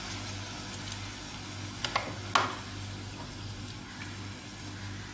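Chocolate syrup sizzling steadily on a hot iron sizzler plate, under a brownie topped with a scoop of ice cream. Two sharp clicks come a little past one and a half seconds in.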